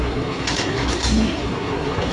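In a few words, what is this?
spoon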